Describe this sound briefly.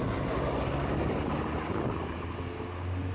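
Cars driving over the open level crossing close by: engine hum and tyre noise swelling and fading several times as they pass.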